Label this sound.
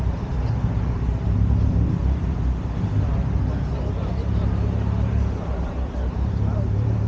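car engine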